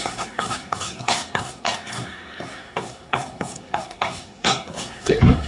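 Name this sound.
mortar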